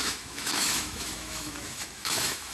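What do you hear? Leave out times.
A long-handled billhook, its blade fixed to a pipe handle, slashing through weeds and brush.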